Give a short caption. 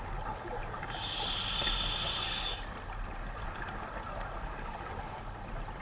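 A scuba diver's own open-circuit regulator, heard underwater.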